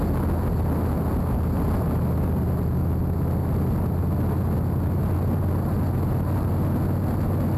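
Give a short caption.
Motorcycle engine running steadily at cruising speed, mixed with wind rush over the bike-mounted camera's microphone. The sound is loud and unchanging throughout.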